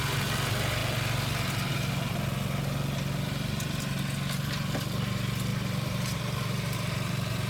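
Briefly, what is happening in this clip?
Small petrol engine of a Hako Sweepmaster P800 walk-behind sweeper running steadily with an even, low drone as the machine sweeps.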